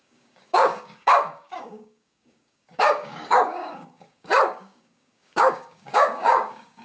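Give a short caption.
Yorkshire terrier barking over and over, in single barks and quick runs of two to four with short pauses between. The owner wonders whether the bark points to a trachea problem.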